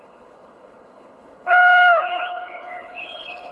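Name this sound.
train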